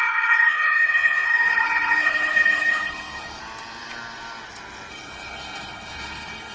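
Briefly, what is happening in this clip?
German two-tone emergency sirens (Martinshorn), switching between a high and a low pitch. The first switches on loud as an emergency-doctor car pulls away.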